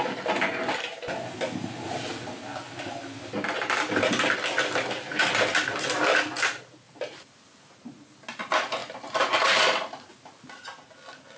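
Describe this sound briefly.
Balls rolling and rattling down a wavy wooden track and clacking onto a heap of glass marbles in a plastic toy dump truck's bed. This comes in several separate runs, with sharp clicks and short pauses between them.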